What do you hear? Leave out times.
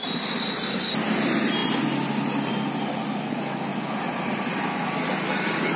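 Steady rushing of wind and road noise on the microphone of a bicycle on the move.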